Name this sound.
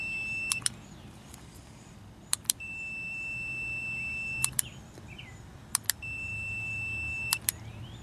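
multimeter beeper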